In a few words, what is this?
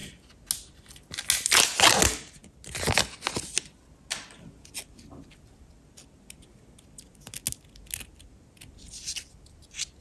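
foil wrapper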